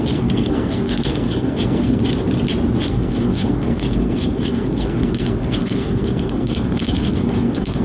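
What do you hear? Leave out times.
Circular knitting needles clicking softly as stitches are knitted.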